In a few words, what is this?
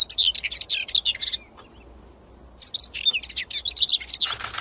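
songbird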